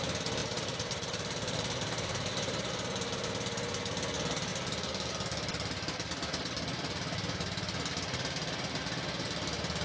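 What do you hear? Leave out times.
A small fishing boat's inboard engine running steadily at a low, even speed, with a rapid knocking beat, while the boat works the trap line.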